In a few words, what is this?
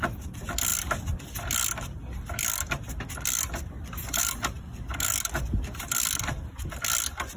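ratchet wrench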